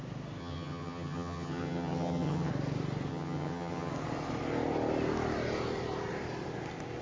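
A motor vehicle's engine droning past, swelling to a peak about two seconds in and again about four and a half seconds in, then fading.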